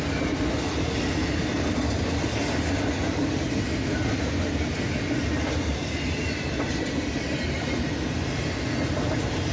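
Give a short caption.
Norfolk Southern double-stack intermodal train's loaded well cars rolling past steadily, steel wheels running on the rails.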